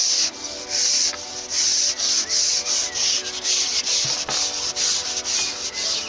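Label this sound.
fishing pole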